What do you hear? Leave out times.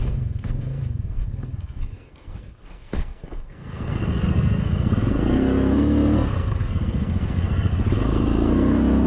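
Dirt bike engine running as the bike is ridden up a rocky trail, its revs rising and falling.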